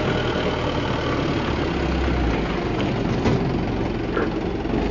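Diesel engine of a Mitsubishi Fuso light truck running as the loaded truck pulls away and turns onto the road, with a single sharp knock about three seconds in.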